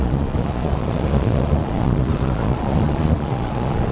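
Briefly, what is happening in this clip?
Airflow buffeting the microphone of a camera mounted on a hang glider's wing in flight: a steady, heavy rush of wind noise with a strong low rumble.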